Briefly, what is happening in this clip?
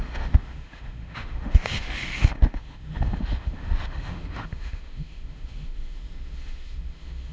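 Wind and water noise on an action camera aboard a boat.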